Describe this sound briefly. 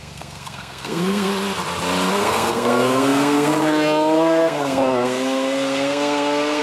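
BMW E36 Compact rally car with an M3 straight-six engine accelerating hard on several passes, revving up through the gears with a sudden drop in pitch at each gear change.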